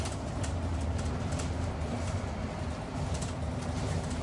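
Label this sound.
bus engine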